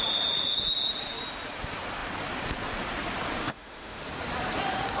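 A long, steady whistle blast of about a second and a half: the referee's signal for swimmers to step up onto the starting blocks. It is followed by pool-hall background noise, which drops off abruptly about halfway through.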